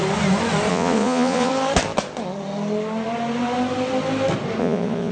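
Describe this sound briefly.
Rally car engine accelerating hard through the gears, its pitch climbing in each gear, with a sharp crack at each of two upshifts.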